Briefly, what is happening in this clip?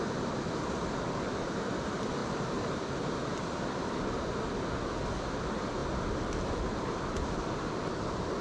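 Steady rush of river water flowing.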